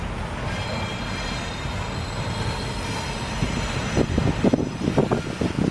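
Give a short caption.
Double-stack intermodal container train rolling past, with steel wheels squealing in thin high tones.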